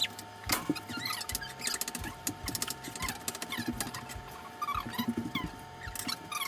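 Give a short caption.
Kitchen knife chopping garlic on a cutting board by hand: quick, light, irregular clicks as the blade strikes the board.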